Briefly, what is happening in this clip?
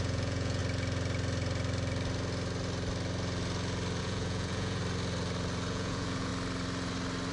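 Snapper walk-behind mower's Briggs & Stratton 6.75 overhead-valve engine running steadily, freshly started.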